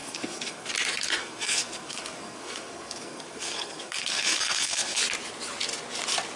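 Plastic and paper packaging crinkling as it is handled, in two bouts: a short one about half a second in and a longer one from about three and a half seconds in.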